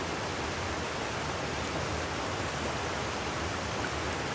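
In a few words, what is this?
creek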